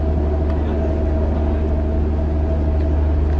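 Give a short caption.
Ship's engine machinery running steadily with a low, even hum and a faint steady higher tone.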